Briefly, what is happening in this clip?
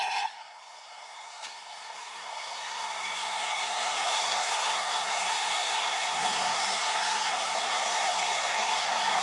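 Steam locomotive blowing off steam in a loud, steady hiss.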